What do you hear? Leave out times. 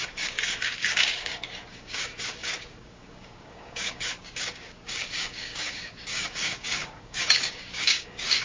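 Aerosol spray paint can hissing in many short bursts as red brake caliper paint goes on.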